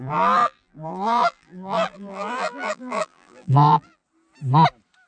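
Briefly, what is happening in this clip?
Hunter's goose call blown in the blind: a run of loud honks and clucks imitating Canada geese, calling to an incoming flock.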